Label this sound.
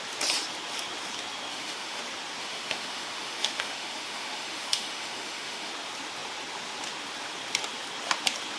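bamboo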